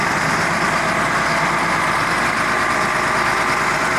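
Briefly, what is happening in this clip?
Caterpillar 966D wheel loader running, its diesel engine and drivetrain making a steady mechanical noise.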